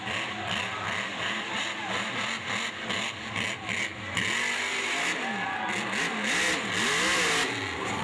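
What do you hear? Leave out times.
Mud truck engine revving hard.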